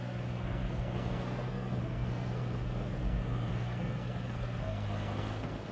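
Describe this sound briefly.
Loud, steady vehicle rumble, like a tractor engine running as the tractor drives.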